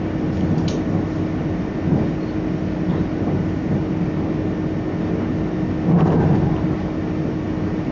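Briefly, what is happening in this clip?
Steady rumble and low hum inside a regional passenger train carriage, with a few knocks standing out.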